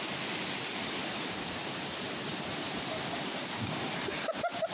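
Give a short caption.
Steady rush of a waterfall pouring into a pool.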